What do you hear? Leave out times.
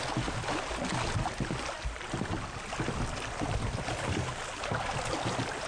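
Small lake waves lapping against a rocky shoreline: a steady wash of water with frequent small splashes.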